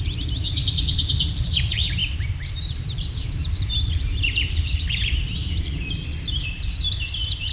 a nightingale and other birds at the promenade